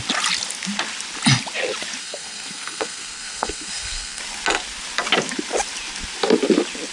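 Scattered, irregular clicks and knocks, with a sharp one about one and a half seconds in and others near five and six and a half seconds.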